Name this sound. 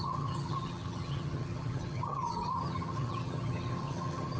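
birds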